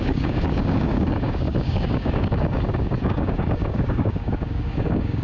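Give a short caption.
Motorcycle engine running steadily under way, heard from the rider's seat.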